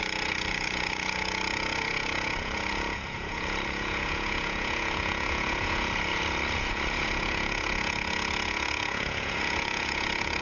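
Go-kart engine running at racing speed, heard from on board, its revs rising and falling through the lap with a brief dip about two and a half seconds in. The sound cuts off sharply near the end.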